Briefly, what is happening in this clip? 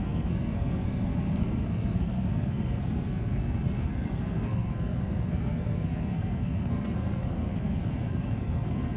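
Steady cabin roar of an Airbus A350-1000 heard from a window seat, the Rolls-Royce Trent XWB-97 engines and airflow making a dense low rumble with a faint steady hum, as the airliner descends on approach.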